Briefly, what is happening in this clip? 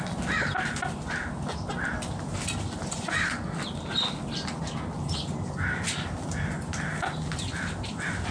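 Chickens clucking: a steady run of short clucks.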